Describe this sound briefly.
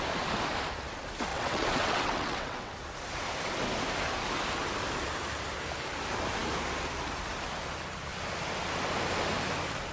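Small ocean waves breaking and washing up a sandy shore.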